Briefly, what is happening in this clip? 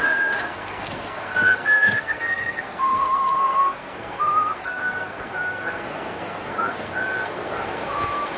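A person whistling a slow tune, clear single notes stepping up and down, with pauses between phrases.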